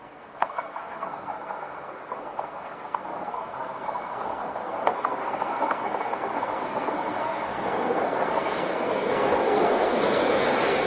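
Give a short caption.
Narrow-gauge steam locomotive and its coaches passing close by on the track. The sound grows louder as it approaches, is loudest at the pass-by, and falls away quickly as the train moves off.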